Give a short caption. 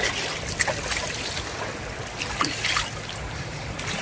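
Shallow stream running and trickling over gravel and stones, with a small cascade upstream; the water noise swells louder at a few moments.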